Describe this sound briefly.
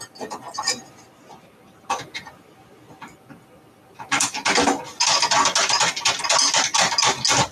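A screwdriver backs out the screws that hold a motherboard to a metal PC chassis.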